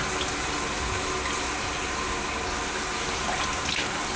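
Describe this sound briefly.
Bathroom sink faucet running steadily into the basin, with a few small splashes as water is scooped up and splashed onto a face.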